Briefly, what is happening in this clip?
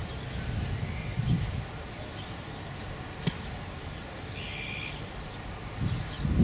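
Open-air background with scattered short bird chirps over a low steady rumble, broken by two sharp clicks.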